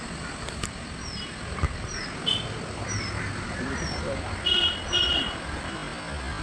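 A bird repeating a short, high, falling note about once a second, with two louder calls in quick succession about four and a half seconds in, over a steady outdoor hiss.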